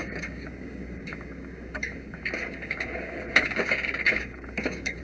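Metal firefighting gear being handled at the fire truck: scattered clicks and knocks, with a burst of clanking and rattling about three and a half to four and a half seconds in, over a steady low hum.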